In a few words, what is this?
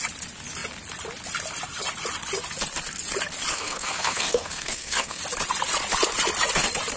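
water splashing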